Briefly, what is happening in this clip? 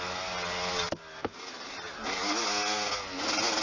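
Dirt bike engine revving up and down as it is ridden hard.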